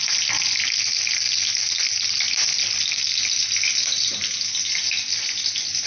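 Chopped garlic and green chillies sizzling in hot oil in a steel kadhai, a steady hiss with a couple of light clicks about half a second in. The sizzle eases slightly after about four seconds.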